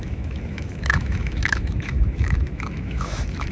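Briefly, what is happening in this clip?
Raccoon dog chewing dry kibble, with irregular crisp crunches as it bites the pellets.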